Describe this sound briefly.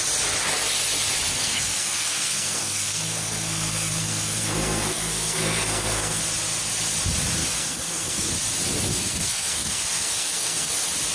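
High-pressure water jet from a pressure washer lance blasting dirty concrete paving slabs: a loud, steady hiss and spray.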